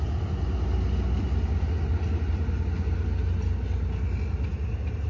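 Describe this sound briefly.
A D19E diesel-electric locomotive hauling a passenger train, with its engine giving a steady low drone that grows louder as it comes closer.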